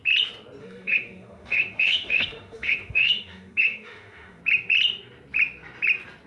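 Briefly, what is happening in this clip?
Asian pied starling (Gracupica contra) calling.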